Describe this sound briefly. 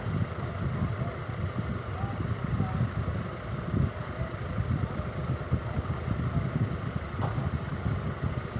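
An uneven low rumble of background noise, with faint voices in the distance.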